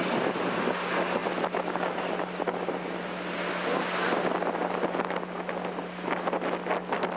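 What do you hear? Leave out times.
Wind noise on a microphone over a steady low hum.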